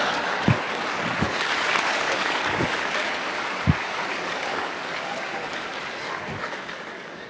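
Large audience applauding, fading away gradually over several seconds.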